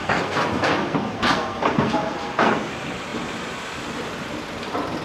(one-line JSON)
{"title": "Gdańsk, Poland - Most / Bridge 2", "date": "2015-06-08 12:20:00", "description": "Most / Bridge 2 rec. Rafał Kołacki", "latitude": "54.34", "longitude": "18.83", "timezone": "Europe/Warsaw"}